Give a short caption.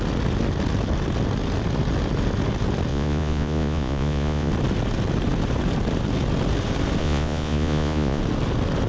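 Dirt bike engine running steadily at cruising speed, heard from on board, mixed with a steady rush of wind and road noise.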